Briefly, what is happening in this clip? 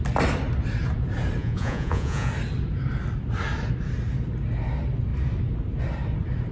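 A man panting hard from exercise.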